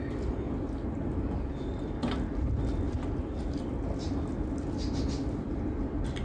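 Fingers mixing rice and dal on a steel plate: soft wet squishing with scattered small clicks, one sharper click about two seconds in, over a steady low hum.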